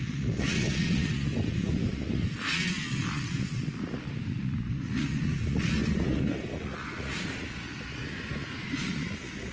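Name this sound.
motorcycle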